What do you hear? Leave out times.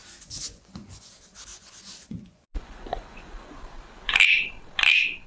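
Wooden frog guiros of several sizes croaked in turn with a stick drawn along their ridged backs.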